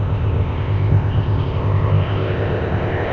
MSP 12R Approach - MSP 12R Approach 2022-07-10 1915
Recorded directly under the final approach for Runway 12R at Minneapolis/St Paul International Airport. Aircraft are no more than a couple hundred feet off the ground at this point. Planes departing on 17 can also be heard. Theres some noisy birds that can be heard as well.